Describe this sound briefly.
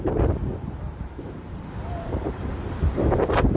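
Wind buffeting the microphone in uneven gusts, a heavy rumble that swells and dips.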